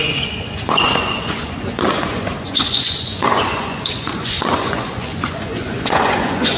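Tennis rally on a hard court: racquets striking the ball and the ball bouncing, sharp hits about once a second, with short high squeaks of shoes on the court.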